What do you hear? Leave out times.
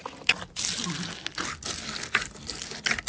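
Hands squeezing, kneading and poking slime, making rapid, irregular crackling and popping clicks as air pockets in the slime burst.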